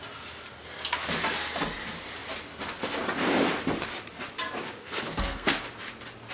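A bicycle being lifted and handled: a run of knocks, rattles and scrapes from the frame and wheels, with a heavier thump about five seconds in.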